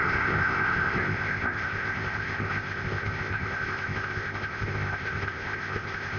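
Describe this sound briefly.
Single-engine propeller drone of an Avian Adventurer homebuilt light aircraft in steady flight, mixed with the rush of air over the airframe.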